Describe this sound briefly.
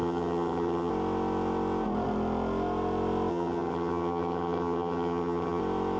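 Car engine held at high revs in a tyre-smoking burnout.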